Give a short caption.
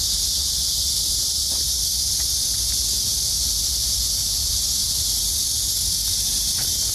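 A chorus of cicadas buzzing in a steady, dense, high-pitched hiss.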